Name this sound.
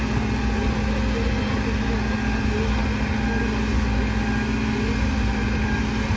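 backhoe loader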